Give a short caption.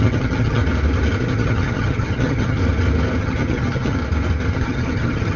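Drag boat's V8 engine running steadily through open headers.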